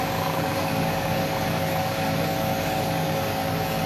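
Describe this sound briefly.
Homemade belt sander running steadily, its electric motor driving the rollers one-to-one at 2800 rpm, with a steady hum over even noise from the moving belt.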